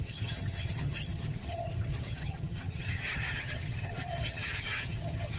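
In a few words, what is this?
leaves rustling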